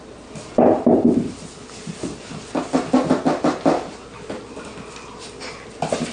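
Labradoodle puppies playing on a hardwood floor and blanket: irregular knocks and scuffles in three bouts, the loudest about half a second in.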